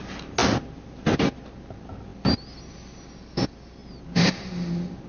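About seven faint, scattered knocks and clicks over an open meeting-room microphone, with a faint thin high tone wavering through the middle and a brief low hum near the end.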